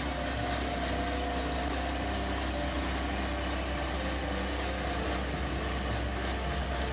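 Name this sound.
crawler tractor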